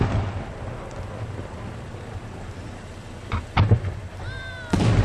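Aerial firework shells launching and bursting: a sharp bang right at the start, two quick cracks just before four seconds, and a big boom about five seconds in that rumbles on as it echoes.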